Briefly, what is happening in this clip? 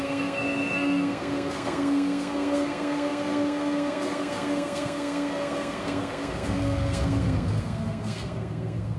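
Tram running along its route: a steady electric hum over wheel-on-rail noise.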